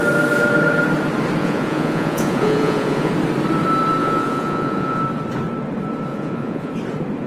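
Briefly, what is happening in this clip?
JR Kyushu 303 series electric train running, heard from inside a motor car.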